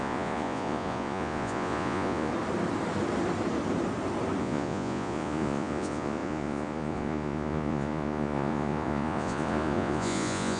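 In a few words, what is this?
tram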